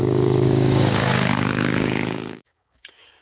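An engine running steadily with a rush of noise that swells in the middle, fading in and then dying away about two and a half seconds in.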